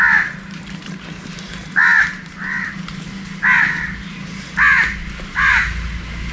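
A crow cawing repeatedly: seven short harsh caws at uneven intervals of roughly a second, over a faint low steady hum.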